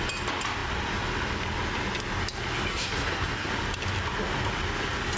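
Metal kitchen tongs click a few times while corn cobs are lifted from a pot onto a plate. Under them runs a loud, steady rushing noise.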